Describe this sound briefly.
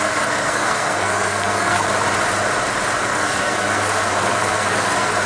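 Milling machine running steadily, its spindle turning a gear cutter while cutting teeth in a brass clock wheel.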